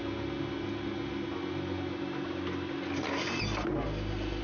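A homemade can vending machine dispensing: its small electric motor hums steadily. About two and a half seconds in, an aluminium drinks can rattles down and drops into the delivery tray, landing with a loud thump near three and a half seconds in.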